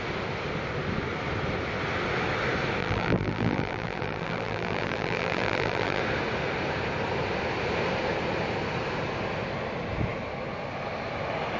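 Storm wind blowing in a loud, steady rush, driving snow across the ground. Just before the end the sound cuts out for an instant and comes back gustier, buffeting the microphone.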